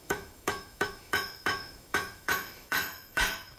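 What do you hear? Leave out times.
Hand hammer striking red-hot steel on an anvil, drawing out the tapered tip of a forged poker on its third heat.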